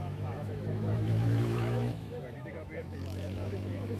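A motorcycle engine running, growing louder about a second in and easing back about two seconds in, with voices talking over it.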